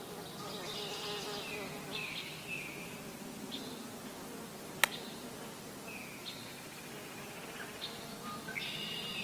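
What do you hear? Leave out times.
An insect buzzing in flight, a steady wavering hum, with a small bird giving repeated short chirps that fall in pitch.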